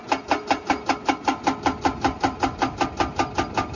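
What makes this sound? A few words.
hydraulic breaker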